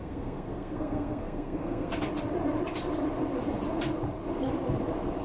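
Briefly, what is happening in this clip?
Subway train running through a tunnel, heard from inside the car: a steady rumble of wheels on rail with a steady hum.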